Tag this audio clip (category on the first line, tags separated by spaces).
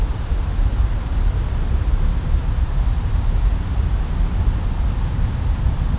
Soundscapes > Nature
field-recording phenological-recording natural-soundscape raspberry-pi nature meadow soundscape alice-holt-forest